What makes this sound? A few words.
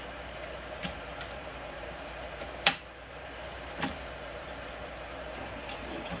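garden seeder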